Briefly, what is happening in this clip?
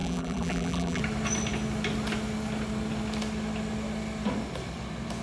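Heavy diesel engine of a truck-mounted crane running steadily at a constant speed while it holds a lifted load.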